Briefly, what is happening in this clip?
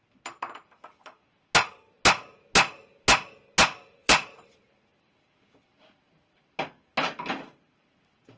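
Hammer blows on a socket used as a drift, tapping a new sealed ball bearing into a motorcycle wheel hub; metal-on-metal clanks. A few light taps come first.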